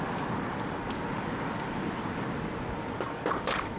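Burning semi-truck cab: a fully involved vehicle fire giving a steady rushing roar, with a few sharp pops and crackles about three seconds in.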